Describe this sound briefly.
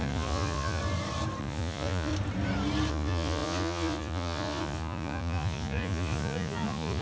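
Small four-cylinder and V6 demolition derby cars running and revving hard as they ram one another, with repeated collision impacts. A crowd of spectators is shouting and cheering close by throughout.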